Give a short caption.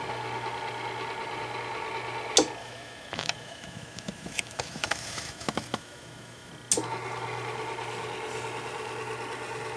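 Small electric motor of a display turntable humming steadily.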